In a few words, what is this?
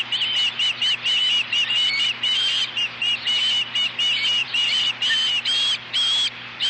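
osprey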